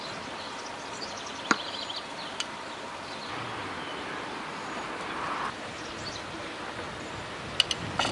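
Outdoor garden ambience: a steady faint hiss with a few faint bird chirps, broken by a few sharp clicks, one about two seconds in and a quick cluster near the end.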